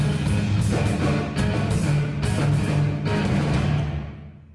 John Makay playing in Improbable concert Place Lorette / Marseille
concert by the duo guitar/drum John Makay _ organised by Limprobable in my working place.